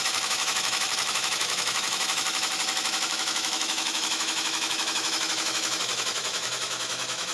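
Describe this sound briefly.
Multi-needle embroidery machine stitching at speed: a fast, even mechanical rattle of the needles.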